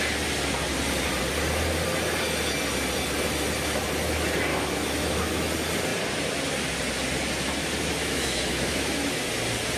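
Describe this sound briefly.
Band sawmill machinery running: a steady mechanical din with a low hum.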